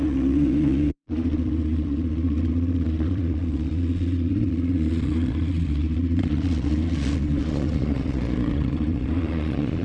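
Adventure motorcycle engine running steadily while riding a gravel track, heard loud from on board. The sound cuts out completely for an instant about half a second in.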